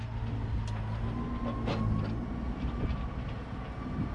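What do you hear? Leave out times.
An engine running steadily at idle, with a faint tone that creeps slightly upward.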